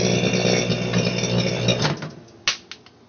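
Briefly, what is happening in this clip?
Microwave oven running with a steady electrical hum.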